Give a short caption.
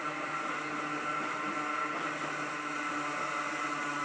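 Hakone Tozan Railway Mo1-type train's nose-suspended traction motors and gears whining steadily as it runs, heard on board.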